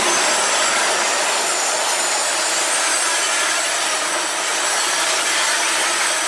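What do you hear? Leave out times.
Double-stack intermodal freight cars rolling past, a steady rush of wheel and rail noise.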